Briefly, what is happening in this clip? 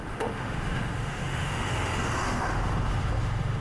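A motor vehicle passing.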